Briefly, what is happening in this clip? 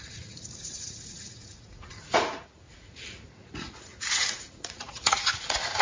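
Hard plastic toy ducks being handled, lifted and set down: irregular clicks and knocks with rustling, scraping stretches between them.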